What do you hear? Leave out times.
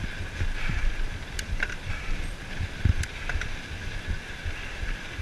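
Mountain bike rolling along a dry dirt trail: a steady rumble of tyres on dirt and gravel with wind buffeting the microphone, and a few sharp clicks and rattles from the bike over bumps.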